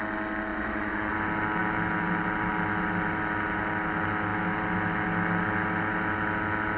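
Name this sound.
paramotor engine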